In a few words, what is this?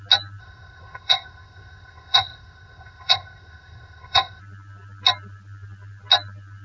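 clock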